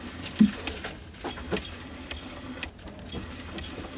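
Gloved hands handling a Nikon AF-S NIKKOR 85mm f/1.8G lens on a DSLR body: soft rubbing with scattered small clicks and ticks, and one soft thump about half a second in.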